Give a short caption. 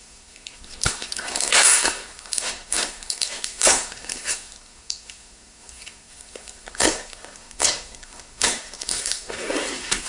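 Hands squeezing, folding and poking thick slime mixed with beads and glitter, making irregular sticky crackles and clicks.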